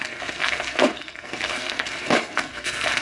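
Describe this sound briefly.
A parcel's packaging being worked open by hand: rustling and crinkling.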